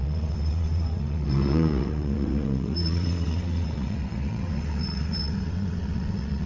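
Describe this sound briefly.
Car engine running steadily.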